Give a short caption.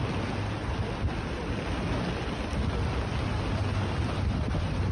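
Typhoon rainstorm: an even hiss of heavy rain, with a gusty low rumble of wind underneath.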